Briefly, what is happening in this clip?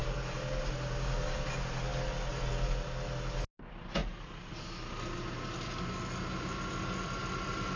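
John Deere 5085M tractor's four-cylinder diesel engine running steadily under load, heard from inside the cab.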